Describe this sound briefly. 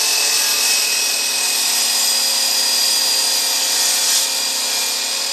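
Ridgid miter saw running with a steady motor whine as its blade cuts through a butcher block slab.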